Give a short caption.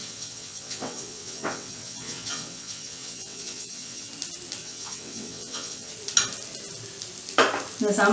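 Steel ladle stirring sambar in a steel kadai, clinking against the pan now and then over a low steady hiss.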